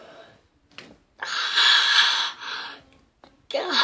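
A boy's loud, hoarse cry lasting about a second, then a shorter yell near the end, as he clutches his head after the pencil stunt.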